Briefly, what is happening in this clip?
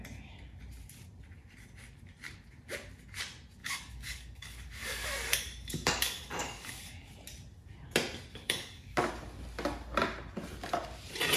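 Nylon seat-belt strap being loosened and threaded, the webbing sliding and rubbing through its metal adjuster.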